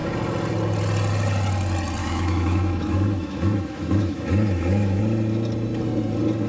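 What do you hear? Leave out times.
Off-road race buggy's engine running and revving, its pitch rising and falling unevenly as the car pulls away from the pit.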